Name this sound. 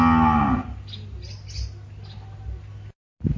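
cow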